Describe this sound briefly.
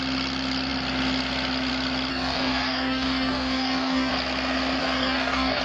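John Deere 3020's four-cylinder gas engine running steadily.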